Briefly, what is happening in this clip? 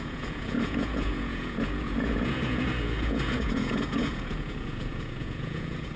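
KTM 200 XC-W two-stroke dirt bike engine running at low throttle as the bike rolls slowly.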